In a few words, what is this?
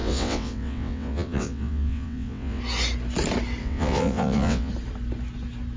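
cardboard box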